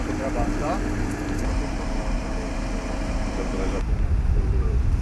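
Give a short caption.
An engine idling steadily, with people talking quietly nearby.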